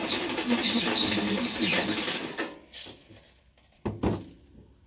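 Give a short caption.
Cordless drill boring holes through a sheet-metal wireway.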